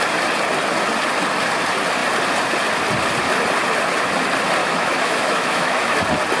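Water of a fountain's row of vertical jets splashing into its basin: a steady rush of falling water that cuts off suddenly near the end.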